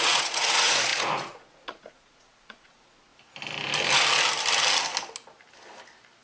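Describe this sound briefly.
Carriage of a Brother 260 bulky knitting machine pushed across the needle bed, knitting rows.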